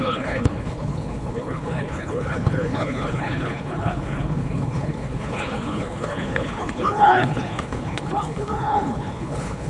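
Footballers' voices calling and shouting across a grass pitch, distant and indistinct, with a single sharp knock about half a second in and one louder shout a little past the middle.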